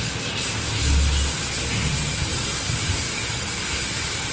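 Dump truck's engine running at low revs under a steady rough hiss, with one short knock near the end.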